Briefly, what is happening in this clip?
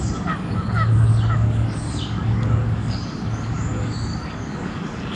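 Many short bird calls over gusts of wind buffeting the microphone.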